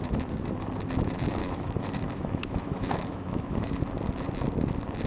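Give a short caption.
Wind buffeting the microphone of a camera riding on a moving bicycle, with frequent small rattles and clicks from the bike as it rolls over the road.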